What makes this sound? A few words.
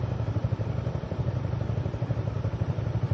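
scooter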